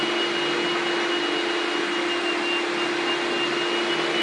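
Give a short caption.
Shop-Vac canister vacuum running with a Kenmore power head over a rug: a steady rush of air with a constant hum and a thin high whine that wavers slightly now and then.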